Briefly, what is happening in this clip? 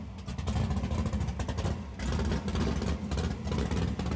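Chevrolet COPO Camaro drag car's V8 running loud and choppy at low speed, with a few brief dips, as it creeps up onto a flatbed hauler.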